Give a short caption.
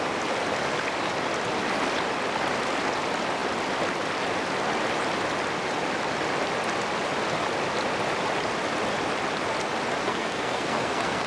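Shallow river rapids: water rushing and splashing over stones close to the microphone, a steady, unbroken rush.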